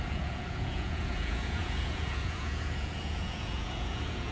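Motor vehicle engine running steadily, a continuous low rumble with street noise.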